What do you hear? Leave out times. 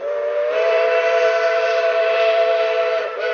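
Steam locomotive's chime whistle sounding a chord of three notes: two long blasts.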